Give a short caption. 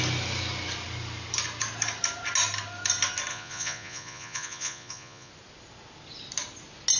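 Metal clicking from a hand-operated mini die-cutting roller press being adjusted.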